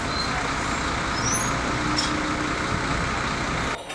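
Steady road traffic noise on a city street, with a double-decker bus running close by.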